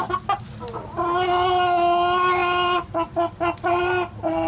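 Hens squawking as they squabble over a small snake. A quick run of short clucks is followed about half a second in by one long, level squawk lasting nearly two seconds, then more short clucks and two shorter drawn-out squawks near the end.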